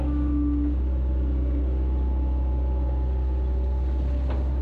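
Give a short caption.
Hitachi Zaxis 110 excavator's diesel engine running steadily, heard from the operator's cab, with a hydraulic whine that swells in short spells as the boom swings and the bucket is lowered.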